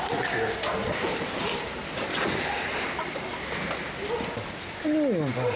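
Indistinct voices at a distance, with scattered clicks and knocks, then one loud falling vocal sound near the end.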